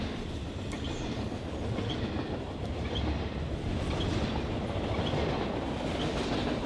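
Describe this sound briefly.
Freight train cars, loaded pulpwood cars and boxcars, rolling past with their wheels clicking over the rail in a steady clickety-clack rhythm. Short high-pitched wheel squeaks recur among the clicks.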